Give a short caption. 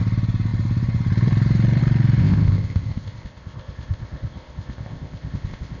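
Royal Enfield Himalayan's single-cylinder engine working on a rough trail.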